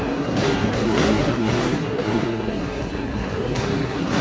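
R160A New York City subway train running past through an underground station, a steady rumble with its wheels clacking over rail joints roughly every half second.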